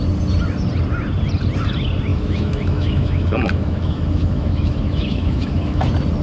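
Small birds chirping and calling repeatedly over a low, steady hum.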